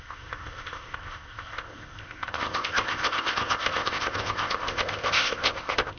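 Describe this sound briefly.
Sentro circular knitting machine being hand-cranked while casting on: its plastic needles and carriage make a rapid clicking clatter. A few separate clicks come first.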